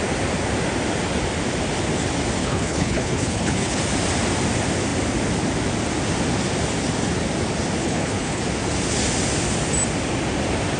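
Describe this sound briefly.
Ocean surf breaking and washing up a sandy beach, a steady rush of waves.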